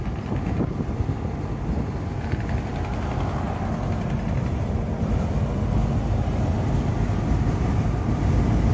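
Engine and road noise inside a moving semi-truck cab: a steady low rumble that grows slightly louder in the second half.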